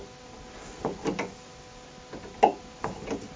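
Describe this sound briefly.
Needle-nose pliers working a broken steel screw loose from a hardwood chair leg.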